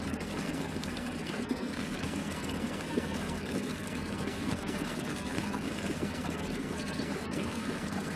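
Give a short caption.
Water rushing and trickling along the hull of a fishing kayak under way on its motor, with the motor's steady low hum underneath.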